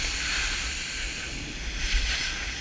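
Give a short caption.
Skis sliding and scraping over groomed snow during a fast downhill run, a continuous hiss with occasional knocks, with wind rumbling on the microphone.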